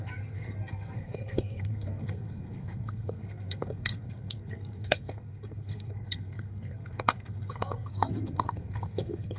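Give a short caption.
Close-up biting and chewing of hard, brittle pieces of baked clay pot and slate pencil.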